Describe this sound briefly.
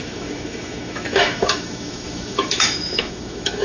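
Electric krumkake iron being opened.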